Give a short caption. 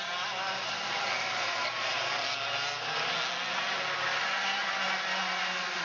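Several racing go-kart engines running hard on track, their whine rising and falling in pitch again and again as the karts accelerate, lift off for corners and pass by.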